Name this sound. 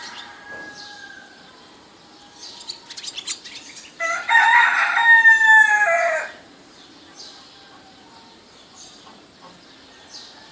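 rooster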